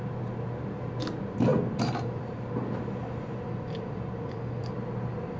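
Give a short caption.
Metal lathe parts and an Allen wrench clinking and knocking as a mini-lathe headstock is taken off and handled.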